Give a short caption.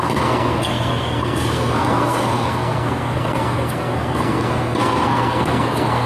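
Tennis balls struck by rackets and bouncing on a hard court during a rally, sharp irregular pocks echoing in a large hall, over a steady low hum of the hall's fans.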